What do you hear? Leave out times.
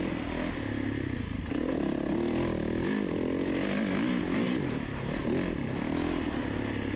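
Yamaha YZ450FX's 450 cc four-stroke single-cylinder engine running hard while the bike is ridden along a woods trail, its pitch rising and falling constantly with throttle and gear changes. Chassis and suspension clatter runs underneath.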